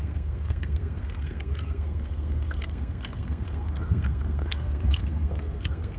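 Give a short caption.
Several people biting and chewing egg kulfi, a spiced egg dish cooked on sticks, with many small irregular mouth clicks and smacks, over a steady low rumble.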